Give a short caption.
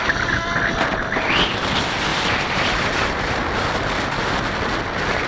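Heavy wind buffeting the microphone, with the faint whine of a distant electric RC helicopter, a SAB Goblin 770, under it.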